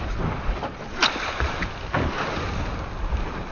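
Wind buffeting the microphone over sea and boat noise on open water, with a few sharp clicks or knocks, the sharpest about a second in.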